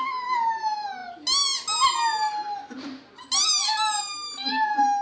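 A rubber squeaky toy squeezed in short paired squeaks, about one and a half and three and a half seconds in, answered by a puppy's high, drawn-out howls that slide downward in pitch as it 'sings' along with the toy.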